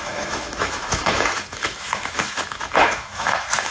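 Backpack chest-strap buckle and webbing being handled: fabric rustling with a few sharp plastic clicks, the loudest about three seconds in.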